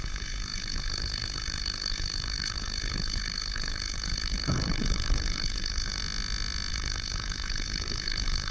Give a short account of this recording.
Berlin Bürknerstr., house entrance, defective electric device buzzing, (Sony PCM D50, Primo EM172)